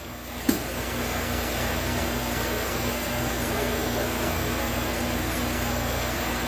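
Steady electrical hum, a low even drone that steps up in level with a click about half a second in and then holds steady.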